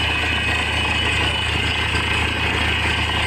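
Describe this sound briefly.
Truck-mounted borewell drilling rig running steadily: its engine and compressed-air down-the-hole hammer at work while air blows water and slurry up out of the bore.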